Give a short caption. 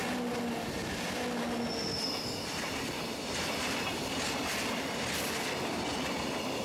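A freight train hauled by two EF64 electric locomotives and made up of empty oil tank wagons passes at speed.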